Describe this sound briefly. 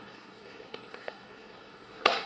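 Light plastic clicks and knocks.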